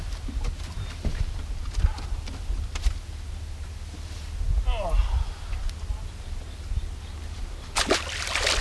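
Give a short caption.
Steady low rumble of wind on the microphone.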